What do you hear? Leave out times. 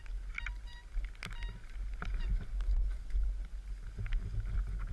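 Mountain bike rattling and clattering over a rough, leafy forest trail at speed, under heavy wind rumble on a chest-mounted camera's microphone.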